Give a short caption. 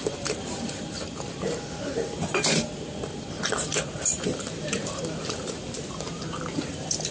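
Close-up eating sounds of a person chewing rice and curry eaten by hand: wet chewing and lip-smacking with many short, sharp clicks.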